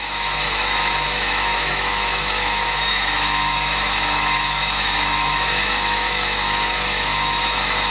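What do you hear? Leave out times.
A brush scrubbing rust off a small pocket knife in a foamy bath, with fast rasping strokes.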